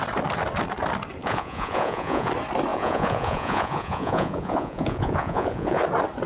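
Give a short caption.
Passenger train running through a tunnel, heard from an open coach doorway: a dense, irregular clatter of wheels on the rails over a steady rushing noise.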